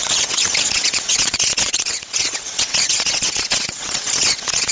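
Background chatter of a crowded exhibition hall played back in fast motion, the voices sped up into a rapid, high-pitched chirping and squeaking.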